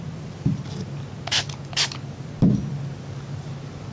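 Two short spritzes from a spray bottle of gun-cleaning solvent, about a second and a half and two seconds in, followed by a sharp knock as a pistol part is set down on the bench mat.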